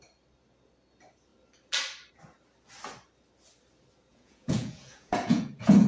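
Handling of a chrome-legged dining chair: a sharp click about one and a half seconds in, a lighter knock a second later, then three heavier knocks and bumps near the end as the chair is turned upright and set down among the other chairs, the last one the loudest.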